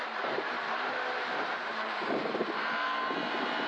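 Ford Escort Mk2 rally car driven flat out, its engine running hard under a steady, loud rush of road and wind noise, heard from inside the cabin.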